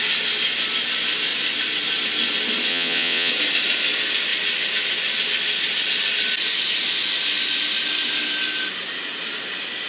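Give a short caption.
N-scale model diesel locomotives running: a steady mechanical drone with hiss.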